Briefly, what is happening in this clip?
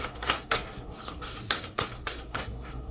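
Oracle card deck being shuffled by hand.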